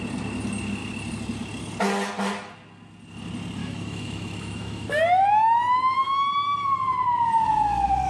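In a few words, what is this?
fire engine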